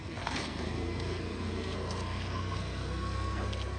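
A motor vehicle's engine running with a steady low rumble, building up about half a second in and holding steady.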